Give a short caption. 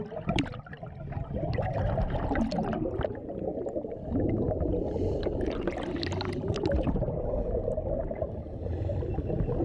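Muffled water sloshing and gurgling as heard underwater.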